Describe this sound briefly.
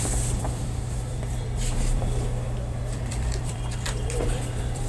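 Soft, scattered taps and handling noises as slices of fresh mango are laid into a stainless-steel cake tin, over a steady low hum.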